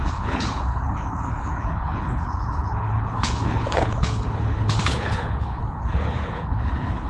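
Leaves and twigs rustling and brushing close to the microphone as a player shifts in thick undergrowth. A few sharp snaps or clicks come between about three and four and a half seconds in.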